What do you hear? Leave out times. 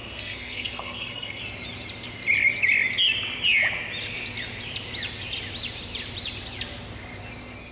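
A songbird singing.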